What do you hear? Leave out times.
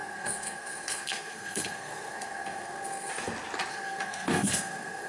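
Irregular light plastic knocks and taps as a cat bats a roly-poly toy against a plastic laundry basket.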